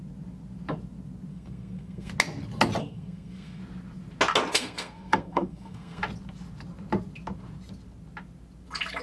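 Plumbing being test-fitted overhead: scattered sharp clicks and knocks as a water line is handled against its brass fittings, with a cluster about halfway through, over a steady low hum.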